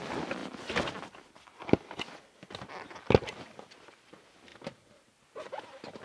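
Rolled canvas swag being handled and unstrapped: rustling canvas and webbing straps, with two sharp knocks about one and a half seconds in and again a second and a half later.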